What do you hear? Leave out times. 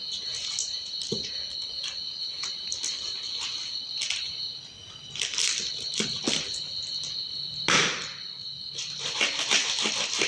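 Kraft paper and a cardboard tube rustling, crinkling and tearing as they are handled and peeled off a potted plant.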